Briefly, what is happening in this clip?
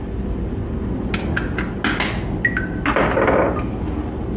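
Wooden spatula stirring and scraping scrambled eggs in a nonstick frying pan, with scattered sharp knocks of the spatula against the pan.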